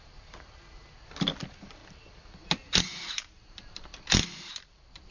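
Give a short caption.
Cordless ratchet running in several short bursts as it loosens the 10 mm rocker arm bolts on a Hellcat Hemi V8, with sharp metallic clicks and clinks between the bursts.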